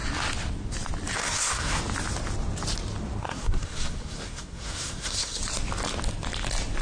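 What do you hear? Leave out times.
Fingernails tapping and scratching on a paper-wrapped box while the paper wrapping crinkles and rustles as the ribbon is handled. Irregular soft rustles and clicks, with a few sharper taps.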